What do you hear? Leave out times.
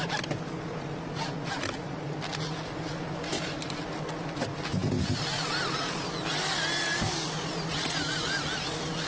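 Steady mechanical hum with many short clicks and knocks as tools and clamps are handled on a wooden chair frame.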